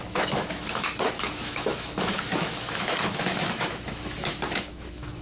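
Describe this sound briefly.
Whispering.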